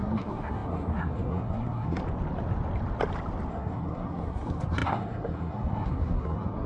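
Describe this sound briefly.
Ducks quacking.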